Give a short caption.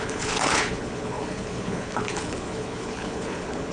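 Metal tongs lifting broiled ribs off a hot baking tray and setting them on a ceramic platter: a few short scrapes and clatters.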